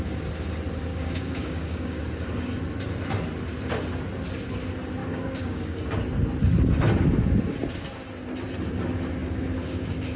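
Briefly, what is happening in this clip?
Excavator's diesel engine running steadily with a low hum, with scattered metallic knocks and clanks.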